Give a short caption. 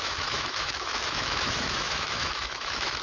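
Passenger train running at speed, heard from on board: a loud, steady running noise, dense with short crackling clicks, from the wheels on the track and the air rushing past.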